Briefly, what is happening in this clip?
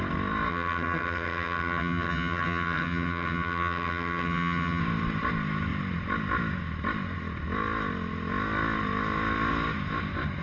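Honda CRF250R's single-cylinder four-stroke engine being ridden hard, revving up and down again and again as the rider works the throttle and gears, heard from an on-board camera.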